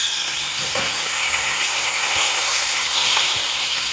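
Breaded whole mackerel deep-frying in hot oil in a skillet: a steady, even sizzle.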